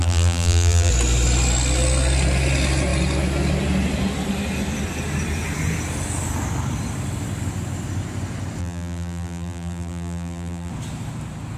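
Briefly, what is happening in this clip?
Fire department water tanker truck's diesel engine passing close by.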